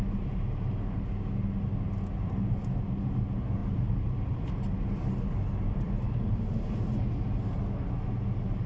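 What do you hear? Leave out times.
Steady low drone of a car's engine and tyre noise, heard from inside the cabin while driving along at a constant speed.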